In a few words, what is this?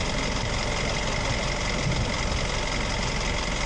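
bus engine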